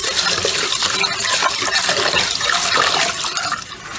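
Tap water running and splashing into a metal pot in a stainless steel sink while hands scrub inside it, with many small knocks and clicks.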